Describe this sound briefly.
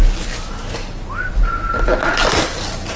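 Hands tearing and crinkling the plastic shrink-wrap on 2017 Panini XR football card boxes and handling the cardboard boxes and foil packs: irregular crackling, tearing and small clicks.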